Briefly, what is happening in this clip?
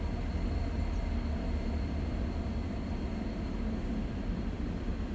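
Freight train cars rolling past: a steady, heavy rumble of wheels on rails.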